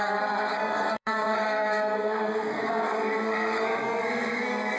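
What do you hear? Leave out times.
Several dirt-track stock car engines running hard together, their pitches rising and falling as the cars circle the oval.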